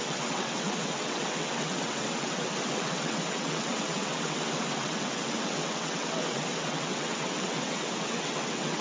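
Small waterfalls cascading into a pool and water rushing over rocks in a mountain stream: a steady, even rush of water that does not change.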